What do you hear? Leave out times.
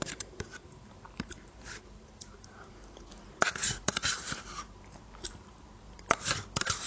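Close-miked sounds of eating yogurt from a spoon: wet mouth and lip sounds, with the spoon clicking and scraping against the yogurt cup in short, irregular bursts.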